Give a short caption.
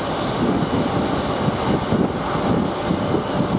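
Airbus A350's Rolls-Royce Trent XWB jet engines running at taxi power: a steady rumble with a faint high whine above it.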